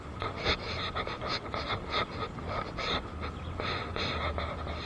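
Fast-flowing river water rushing over small rapids, with irregular sharp clicks and scratchy sounds over it.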